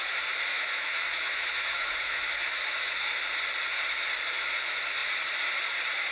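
Fast-flowing floodwater rushing and churning, a steady hiss of running water.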